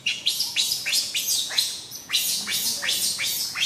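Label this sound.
baby monkey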